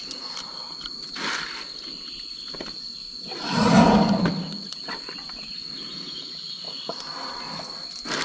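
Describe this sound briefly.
Hoof knife paring and cleaning an elephant's foot: faint scrapes and clicks over a steady, high-pitched insect drone.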